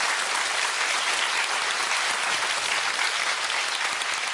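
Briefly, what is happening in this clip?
Studio audience applauding steadily.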